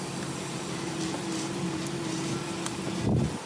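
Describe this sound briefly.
Ignition coil and its plastic wiring connector on a BMW N52 straight-six being worked by hand.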